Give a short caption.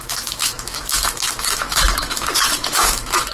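Trading card pack wrapper crinkling and being torn open by hand.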